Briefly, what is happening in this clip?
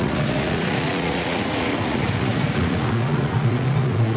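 Engines of several demolition-derby mini trucks and vans running and revving, a loud, steady mechanical din.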